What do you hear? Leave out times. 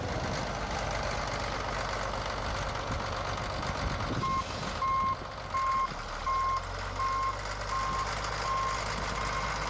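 Caterpillar 3306 six-cylinder diesel of a motor grader running steadily, its pitch shifting a few times.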